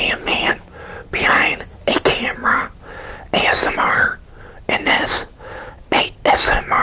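A man whispering close to the microphone, in short phrases.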